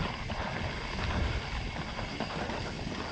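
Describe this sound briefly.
Mountain bike descending a rough dirt trail at speed: tyres rumbling over dirt and rocks with constant knocks and rattles from the bike, and wind on the action-camera microphone.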